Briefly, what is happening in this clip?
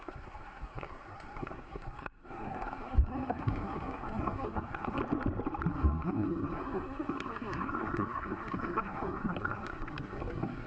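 Underwater water noise picked up by a submerged camera while snorkelling.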